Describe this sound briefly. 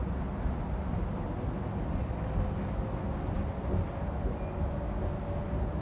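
A 2019 New Flyer Xcelsior XD60 articulated diesel bus running along, heard from on board: a steady engine and road rumble.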